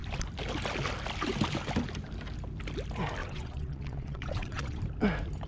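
Water splashing and sloshing around a kayak as a hooked brown trout thrashes at the surface beside the hull while it is steered toward a landing net.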